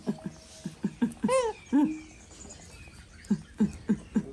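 Young macaque giving soft, squeaky calls as it grooms: a string of brief low chirps, two longer calls that rise and fall in pitch about one and a half to two seconds in, then more brief chirps near the end.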